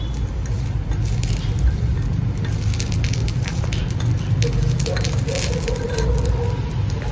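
Spinach leaves being stirred with a small metal spoon in a miniature clay pot over a tiny wood fire: irregular crackling and light scraping clicks over a steady low rumble.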